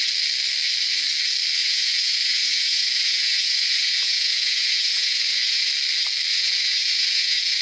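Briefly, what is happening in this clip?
Insects in the forest buzzing steadily in a high-pitched chorus with a slight even pulse.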